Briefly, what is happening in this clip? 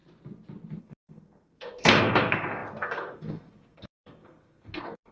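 Table football game in play: irregular sharp clacks and bangs as the ball is struck by the plastic player figures and cracks off the table, with rods knocking.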